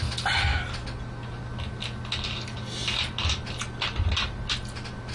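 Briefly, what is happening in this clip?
Close-miked eating-and-drinking noises: a plastic soda bottle being handled, along with mouth sounds.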